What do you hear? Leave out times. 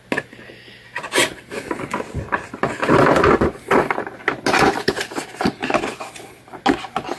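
Cardboard box with a plastic window being handled and opened.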